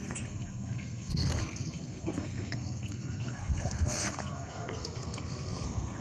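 Two dull knocks, about a second and a half and three and a half seconds in, among light rustling and clicks over a steady background hiss.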